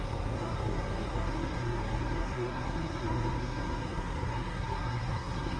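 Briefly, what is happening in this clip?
A 2013 Trane XB13 4-ton heat pump's outdoor unit running in its defrost cycle, the compressor giving a steady hum.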